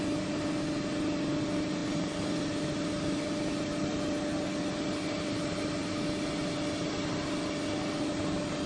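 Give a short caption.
UA48 automatic tool-change woodworking CNC router running with its dust extraction: a steady airy rush with a constant hum of two tones.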